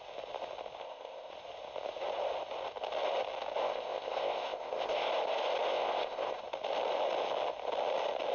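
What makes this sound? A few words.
static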